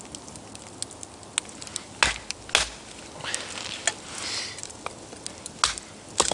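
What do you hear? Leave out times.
Hatchet splitting firewood into kindling on a log.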